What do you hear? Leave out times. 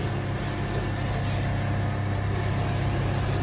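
Richpeace automatic sleeping bag sewing machine running at speed: a steady, fast mechanical hum of stitching that starts a moment in and holds even.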